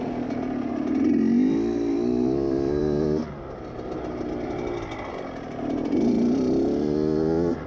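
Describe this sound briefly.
Kawasaki KX dirt bike engine being ridden hard, its pitch climbing as the throttle opens.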